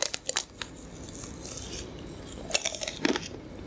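Crunching bites into a chocolate-coated ice cream bar: its hard, nut-studded chocolate shell cracks in a run of crisp, irregular crackles, with a second cluster about three seconds in.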